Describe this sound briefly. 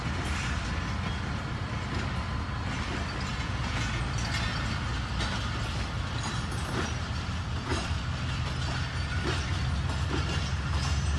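Diesel locomotive engine running with a steady low drone as the train moves off.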